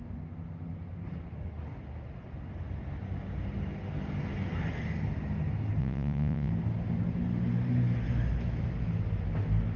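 Street traffic: vehicle engines running close by, with the noise growing louder from about three and a half seconds in as vehicles pass.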